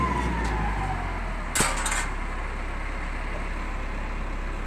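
Suction truck's engine running steadily with a low hum, drawing water out of a clogged manhole through a hose, with one sharp bang about two seconds in.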